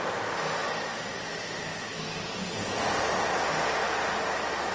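Steady, loud rushing noise, like moving air, that swells a little about three seconds in.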